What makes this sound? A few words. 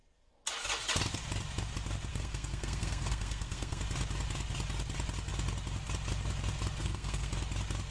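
motorcycle engine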